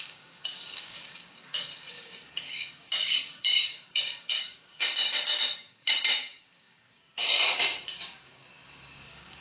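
A metal spatula scrapes roasted peanuts off a flat iron griddle (tawa) into a steel plate in a series of short, quick strokes. After a brief pause there is one longer scrape a little past halfway.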